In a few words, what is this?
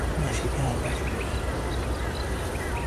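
bird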